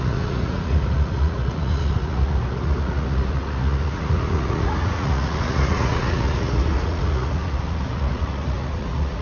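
Street traffic of motor scooters over a steady low rumble, with one scooter passing close about five and a half seconds in.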